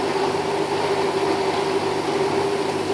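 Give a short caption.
Electric countertop blender motor running steadily at full speed, blending a liquid chili, garlic and lime dipping sauce.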